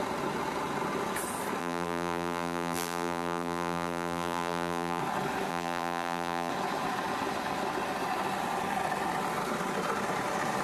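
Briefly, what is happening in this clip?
Thermoforming packaging machine running steadily, a dense mechanical hum.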